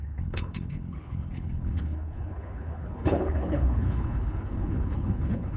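A motor vehicle engine running with a steady low rumble. There are a few sharp clicks about half a second in and a louder clatter about halfway through.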